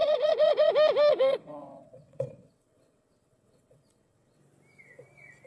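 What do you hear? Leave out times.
White ringneck (Barbary) dove cooing: a brief rustle.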